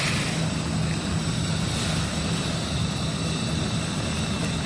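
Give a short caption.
A portable gas camping stove burns with a steady hiss under a pot of vegetables heating in water.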